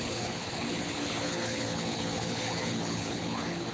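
A steady, even hum of an engine running, with a constant rush of background noise.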